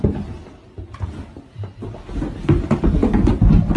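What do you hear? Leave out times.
A dog sliding belly-down along carpeted stairs, a run of low thumps and bumps as it goes step by step.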